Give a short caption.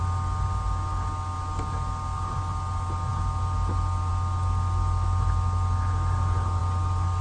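Steady low electrical hum.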